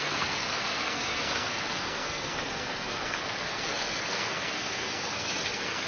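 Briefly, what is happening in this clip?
Heavy rain pouring down steadily onto trees and foliage, an even, continuous hiss.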